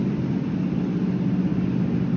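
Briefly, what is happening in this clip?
Steady drone of the Lockheed L-1049 Super Constellation's four Wright R-3350 radial piston engines and propellers in cruise, heard from inside the cabin as a loud, even hum.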